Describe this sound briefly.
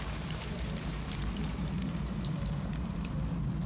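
Battered fish pieces deep-frying in hot ghee in a karahi: a steady sizzling hiss full of small crackles, swelling up a couple of times.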